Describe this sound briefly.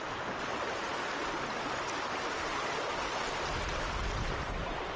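Mountain river rushing steadily over rocks.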